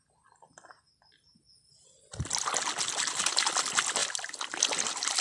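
Water splashing and sloshing as a hand churns through shallow muddy water, starting suddenly with a low thump about halfway through and going on steadily.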